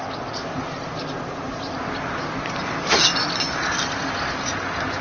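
Steady outdoor background hiss by a river, with a short burst of rustling noise about three seconds in.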